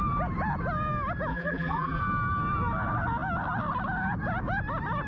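Many riders screaming and shouting together on a roller coaster, with a heavy rush of wind on the microphone underneath.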